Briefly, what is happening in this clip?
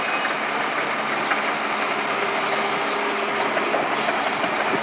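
Steady mixed noise of road-construction machinery and traffic: engines running.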